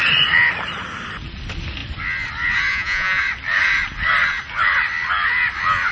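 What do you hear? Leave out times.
A flock of crows cawing, many short calls overlapping without pause.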